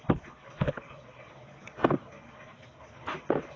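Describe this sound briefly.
Small knife paring the rind off a santol fruit: about eight short, sharp cutting strokes at irregular intervals over a faint steady hum.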